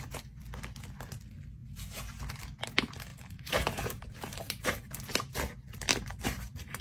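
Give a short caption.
Thick white slime with a crunchy cookie-crumb topping being poked and kneaded by hand: crackling, crunching and sticky clicks and pops.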